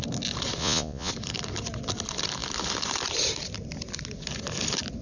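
Plastic soft-bait packets crinkling as hands rummage through a fabric tackle bag, an irregular run of crackly rustles with louder crackles about three and five seconds in.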